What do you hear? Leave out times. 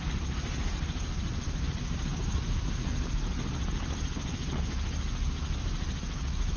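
Small piston-engined helicopter running steadily: a constant low engine and rotor drone with a steady high-pitched hiss on top.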